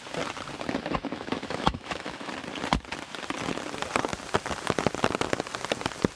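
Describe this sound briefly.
Rain falling on a tarp shelter.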